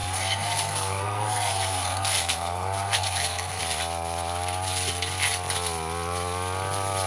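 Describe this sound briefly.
Petrol backpack brush cutter running at high revs.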